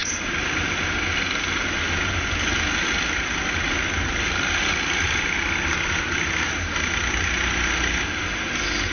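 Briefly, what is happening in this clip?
Go-kart engine running at racing speed, heard from an onboard camera.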